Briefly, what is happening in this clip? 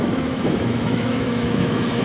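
Radio-controlled Spitfire model aircraft flying past, its motor and propeller making a whine that glides slowly in pitch as it passes. Irregular rumbling gusts of wind on the microphone run underneath.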